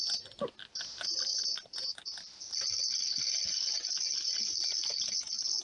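Scattered quiet clicks and taps of a computer keyboard and mouse, over a faint high-pitched hiss that comes and goes at first and then holds steadily for the second half.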